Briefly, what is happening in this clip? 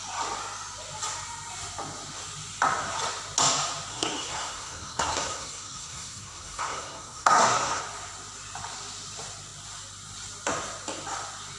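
A metal spatula stirring and scraping grated carrot halwa around a frying pan as it fries in ghee, with irregular scrapes and knocks of the spatula against the pan, a few of them sharper and louder.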